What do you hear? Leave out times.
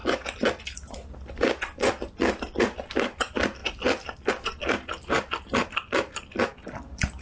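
Close-miked eating: wet chewing and smacking in a rapid run of sharp clicks, with crunching bites of red pickled radish and slurps of instant noodles.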